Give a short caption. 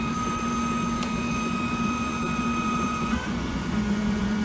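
Axis drive motors of a Tormach PCNC 770 CNC mill whining steadily as the machine moves a touch probe along the aluminium stock.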